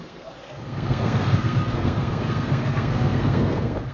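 Twin Yamaha 225 four-stroke outboards running with the boat underway, a steady low hum under wind on the microphone and water noise, which gets much louder about a second in.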